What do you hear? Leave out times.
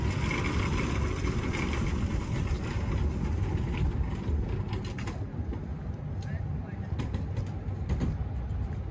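Outdoor street ambience: a steady low rumble of traffic.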